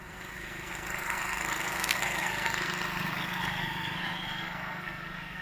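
A motor vehicle passing by: its engine hum and road noise swell over the first two seconds, then slowly fade.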